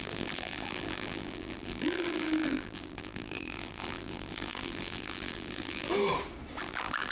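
Rustling of a toddler's jacket and mittens as they are pulled on, with two short wordless voice sounds: one about two seconds in, and one falling in pitch about six seconds in.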